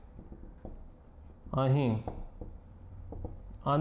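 Marker pen writing on a whiteboard: a run of short, faint strokes, broken about two seconds in by a single short spoken word.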